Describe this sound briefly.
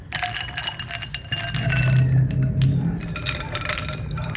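Quail eggs, ice cubes and a silicone spoon clinking against a glass bowl of ice water.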